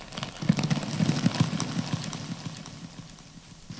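Thin plastic carrier bag crumpled and rustled close to a microphone: a faint, irregular crackle of small clicks, busiest from about a second in.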